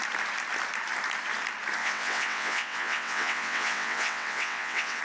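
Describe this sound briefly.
Large seated audience applauding steadily, with many sharp individual claps standing out.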